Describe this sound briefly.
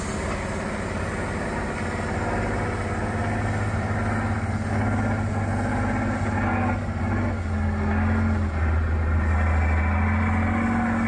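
Heavy off-road trial trucks' diesel engines working under load as they climb and crawl through mud, the revs rising and falling.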